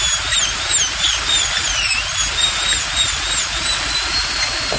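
High-speed dental drill whining as it drills out a cavity in a decayed tooth. Its pitch dips and recovers over and over, and it begins to wind down near the end.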